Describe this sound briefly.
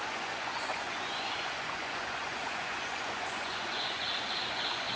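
Shallow stream running steadily, with short high bird chirps now and then.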